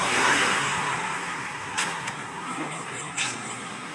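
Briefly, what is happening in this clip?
Road traffic passing on a highway.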